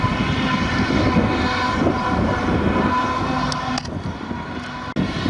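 Claas Jaguar 950 forage harvester running under load as it chops grass and blows it into a trailer: a steady engine drone with a high steady whine over it. About four and a half seconds in, it cuts off abruptly and another machine's running takes over.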